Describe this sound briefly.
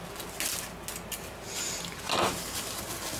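Cling film rustling and crinkling in short crackles as a slab of cookie dough is folded into it and pressed down on a countertop.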